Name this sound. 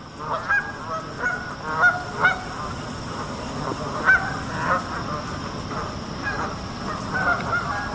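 fox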